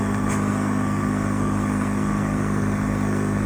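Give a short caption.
Steady electrical hum from the nano reef aquarium's running equipment, a few low tones over a faint hiss.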